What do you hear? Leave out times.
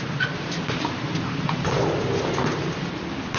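A basketball bouncing on an outdoor asphalt court.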